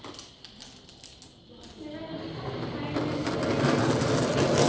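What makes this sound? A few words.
voices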